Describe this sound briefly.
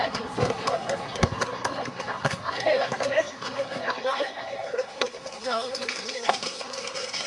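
Indistinct chatter of several young voices outdoors, overlapping, with frequent sharp knocks and clicks scattered throughout.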